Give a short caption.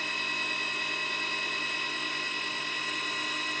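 Helicopter turbine engine whining steadily at a high pitch, with several fixed tones over a constant rushing noise, as heard from inside the aircraft.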